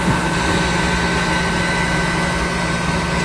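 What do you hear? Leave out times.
Creality Ender 3D printer running mid-print: a steady whir from its fans and stepper motors with several steady whining tones, the highest of which cuts in and out.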